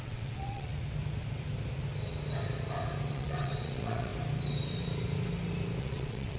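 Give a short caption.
Steady low rumble of outdoor background noise.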